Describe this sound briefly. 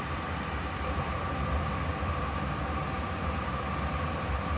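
JR Freight EH500 electric locomotive standing idle, its equipment humming steadily with a whine and a low rumble.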